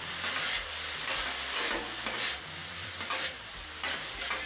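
Fried rice sizzling on a steel flat-top griddle while two metal spatulas scrape and clack across the surface, tossing the rice, in a run of sharp strokes about two a second over a steady hiss.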